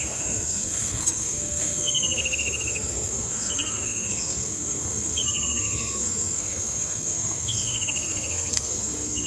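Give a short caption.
Steady, high-pitched insect drone.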